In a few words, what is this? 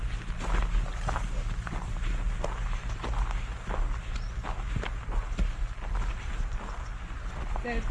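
footsteps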